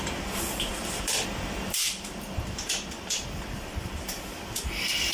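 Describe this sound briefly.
Screwdriver and door lever handle clinking and tapping against the lock hardware of an aluminium door while the handle is being worked off: a dozen or so irregular sharp metallic clicks.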